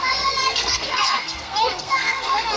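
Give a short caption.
Children playing: several high-pitched young voices talking and calling out over one another.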